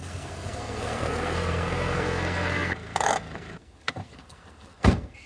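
A car running, heard from inside the cabin: a steady low engine hum with a rising rush of noise that cuts off about two and a half seconds in. After it come a short tone, a few faint knocks and a sharp thump near the end.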